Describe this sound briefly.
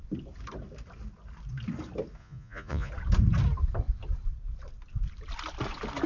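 Small open fishing boat at sea: water sloshing against the hull with irregular knocks and thumps.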